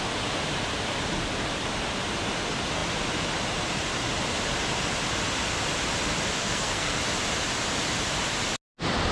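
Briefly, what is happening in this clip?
Waterfall: a steady, even rush of falling water.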